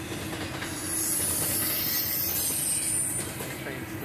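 Double-stack container freight train rolling past at close range, a steady rumble of wheels on rail. A high-pitched squeal from the wheels starts about a second in and lasts a couple of seconds.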